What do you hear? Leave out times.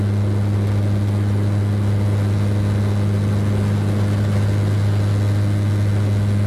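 Bombardier DHC-8 Q400's turboprop engines and six-bladed propellers heard from inside the cabin as power comes up for takeoff.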